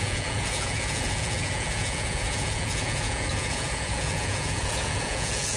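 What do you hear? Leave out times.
Steady hiss from a pot of rice and water heating on the stove, with a faint low rumble beneath it.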